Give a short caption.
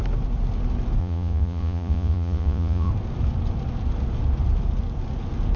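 Steady low rumble of road and engine noise inside a moving car's cabin, at a constant cruising speed.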